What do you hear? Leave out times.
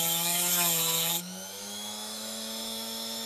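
Dremel rotary tool spinning up and running a small cut-off disc that cuts into an opal.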